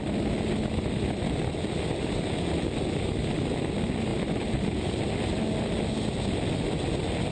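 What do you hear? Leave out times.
Toyota Corolla 1.6 rally car driven hard, its engine pitch rising and falling through the gears, heard from a camera mounted outside the car, so heavy wind and road noise lie over the engine.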